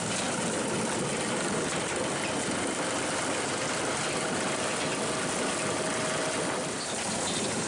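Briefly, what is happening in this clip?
Chain-and-flight corn elevator running, carrying ear corn up into the crib: a loud, steady rattle of chain, flights and ears.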